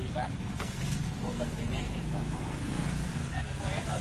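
Street traffic: a steady low engine rumble from passing motor vehicles, with brief snatches of nearby voices in the first second.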